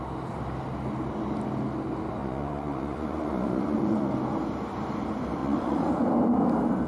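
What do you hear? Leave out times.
Airbus A320-214 jet airliner on landing approach with gear down, its CFM56 turbofan engines at approach power as it passes low overhead.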